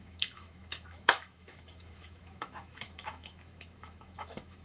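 Plastic squeeze bottle of garlic mayo being opened and squeezed out, making a run of short clicks and squirts. The sharpest click is about a second in.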